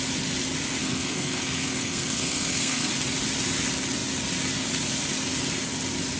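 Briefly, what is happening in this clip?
Chicken pieces, sliced bell peppers and red onion sizzling in a hot frying pan as they are stirred and turned with tongs, over the steady hum of an air fryer.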